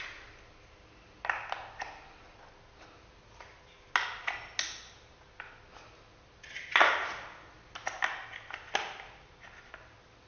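Chunky plastic building blocks clacking and tapping as they are picked up and pressed onto one another: about a dozen short, sharp clicks in small clusters, the loudest about six and a half seconds in.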